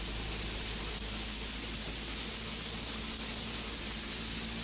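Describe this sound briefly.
ATV engine running steadily as the quad pushes through tall dry reeds, the stems brushing and scraping against the machine in a constant loud rustling hiss.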